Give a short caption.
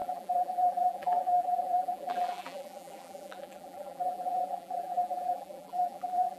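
Morse code (CW) signal heard through a Yaesu FTdx1200 HF transceiver on the 80 m band, a keyed tone over band hiss. Its pitch shifts in steps as the receiver is tuned onto the signal.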